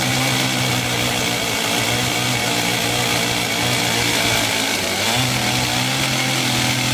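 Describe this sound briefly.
Makita two-stroke gasoline chainsaw running steadily.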